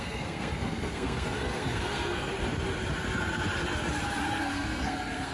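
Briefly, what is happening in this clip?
JR Musashino Line commuter electric train pulling out.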